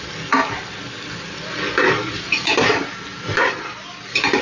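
A spoon stirring boiled potato pieces into masala and oil in an aluminium pressure cooker, knocking and scraping against the pot about five times over a light sizzle.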